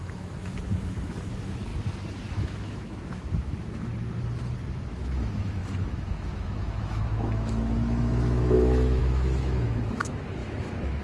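Wind buffeting the microphone, with a car passing close by; its engine grows louder about two-thirds of the way in, then fades.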